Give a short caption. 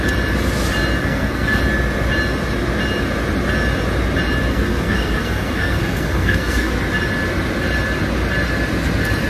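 Amtrak Pacific Surfliner bilevel passenger cars rolling past close by, a loud rumble of wheels on rail that swells and fades.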